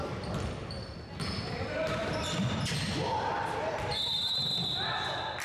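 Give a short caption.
Basketball game sounds echoing in a large gym: the ball bouncing on the hardwood floor as it is dribbled, with short high sneaker squeaks on the court.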